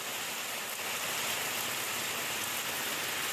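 Heavy rain falling steadily: a dense, even hiss of rain.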